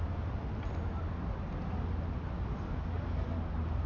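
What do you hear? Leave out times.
City road traffic.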